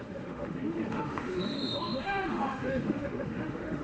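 Spectators chattering, several voices talking at once, with a brief high steady tone about halfway through.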